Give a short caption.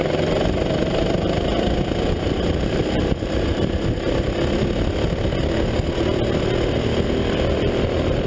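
Kart engine running under load, heard from an onboard camera, its revs rising and falling over and over as the kart laps.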